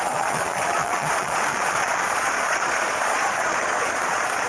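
Football stadium crowd cheering and clapping: a dense, steady wash of noise.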